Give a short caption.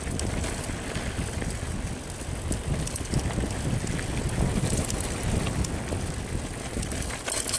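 Mountain bike ridden fast down a rough dirt trail: a steady low rumble of wind on the handlebar-mounted microphone and tyres on dirt, with scattered sharp rattles and clacks as the bike hits bumps.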